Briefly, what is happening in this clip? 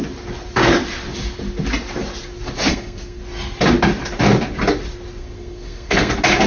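Knocks and clatter of makeup containers and tools being gathered and set down.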